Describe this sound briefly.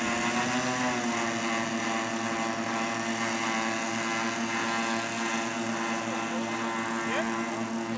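Engines of a radio-controlled scale Lockheed Super Constellation model running steadily on the ground.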